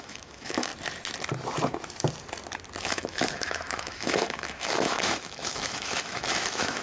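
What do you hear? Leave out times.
Clear plastic shrink-wrap being torn and peeled off a cardboard box and crumpled, crinkling in bursts.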